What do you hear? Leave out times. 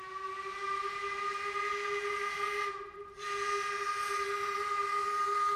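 Steam whistle of the replica 4-4-0 steam locomotive No. 17 "York", sounded in three long blasts.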